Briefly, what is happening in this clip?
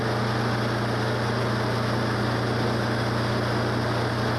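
Wood-Mizer LT15 portable bandsaw mill's gas engine running steadily while its band blade saws through a pine log.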